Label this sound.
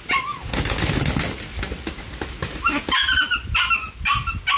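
animal cries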